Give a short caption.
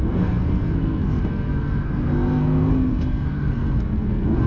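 Audi R8 Performance's V10 engine heard from inside the cabin under full-throttle launch-control acceleration.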